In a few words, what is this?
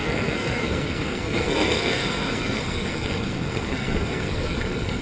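waves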